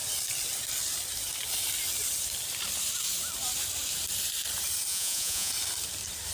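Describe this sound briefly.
Cut wheat stalks rustling and crackling as they are scooped up in armfuls and piled.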